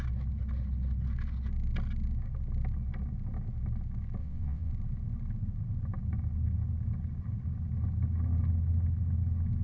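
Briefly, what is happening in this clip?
Steady low rumble of travel noise from a camera moving along a street.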